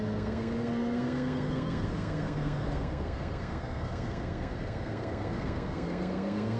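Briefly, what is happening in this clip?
1979 Scorpion Whip TKX snowmobile's two-stroke Cuyuna engine running under way.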